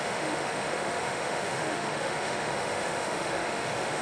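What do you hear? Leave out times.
Steady drone of running machinery.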